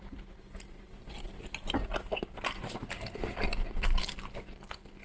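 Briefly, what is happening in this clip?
A person chewing and biting food, with wet mouth smacks and crunching. A few sharper clicks come from a metal fork in a plastic food container.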